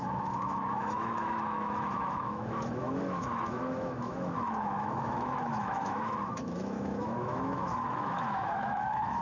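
E46 BMW M3's straight-six engine revving up and down as the throttle is prodded through a power slide, with the tyres squealing in several long, wavering stretches. Heard from inside the car.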